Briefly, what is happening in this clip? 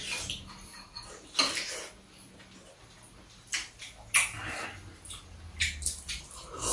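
Close mouth noises of people eating stew and rice: chewing and slurping.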